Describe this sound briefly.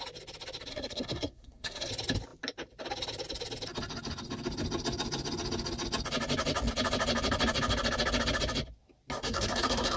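Small hand file and toothed planemaker's float rasping the beech wood inside a plane's blade mortise.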